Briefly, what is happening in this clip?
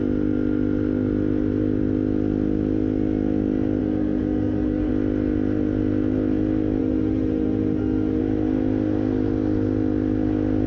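Moped engine running steadily.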